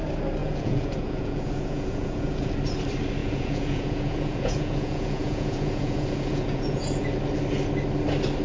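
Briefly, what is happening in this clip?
Mercedes-Benz Citaro city bus engine idling steadily at a stop.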